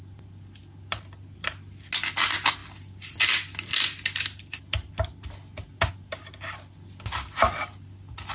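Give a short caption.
Food preparation sounds. First there are grating bursts from a hand-turned pepper grinder cranked over raw chicken thighs.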